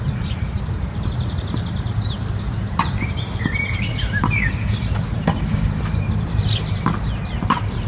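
Small birds chirping steadily, with a tennis ball knocking sharply about five times, roughly a second apart, from a little under three seconds in. A low steady rumble lies underneath.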